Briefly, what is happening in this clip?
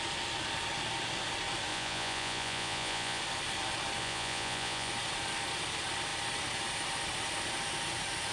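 Metal lathe spinning up with a short rising whine and running steadily while it takes a skim cut on the workpiece.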